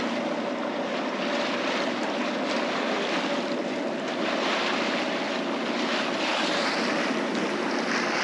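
Sailboat under way in open water: water rushing along the hull and wind buffeting the microphone, over a steady low drone from the auxiliary engine as the boat motorsails. One brief louder rush comes about six seconds in.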